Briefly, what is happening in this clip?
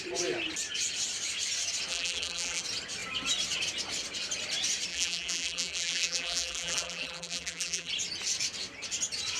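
A flock of budgerigars chattering and warbling, a dense, unbroken stream of high chirps.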